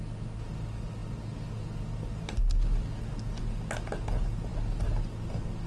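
Scattered computer keyboard and mouse clicks at a desk, a few sharp taps mostly in the second half, with one low thump a little before halfway. A steady low electrical hum runs under them.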